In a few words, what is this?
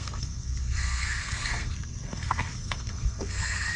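water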